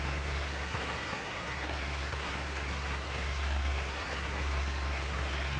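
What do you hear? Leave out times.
Steady rain falling, with scattered sharp drip ticks over an even hiss and a low rumble underneath.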